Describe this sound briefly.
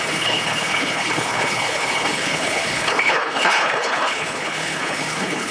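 Steady, loud din of running foundry cleaning machines, with constant humming tones and cast-iron parts rattling and scraping on the vibrating feed chutes.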